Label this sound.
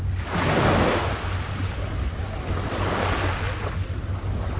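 waves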